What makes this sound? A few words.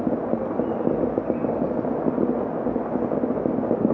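rain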